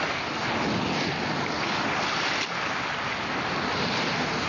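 Steady wash of lake surf on a cobble shore, mixed with wind buffeting the microphone. A single sharp click about two and a half seconds in.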